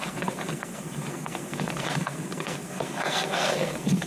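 Handling sounds of a foam flying-wing airframe and its servo wires: scattered light clicks and taps as the wires are pressed into the foam, with a brief rubbing scrape about two and a half seconds in as the airframe is shifted on the cutting mat.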